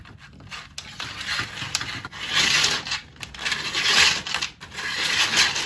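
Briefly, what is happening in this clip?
Household objects being handled by hand.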